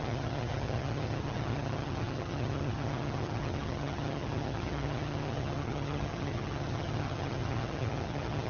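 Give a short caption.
Cessna 172's piston engine and propeller droning steadily in flight: a constant low hum with a wide rush of air noise over it, unchanging throughout.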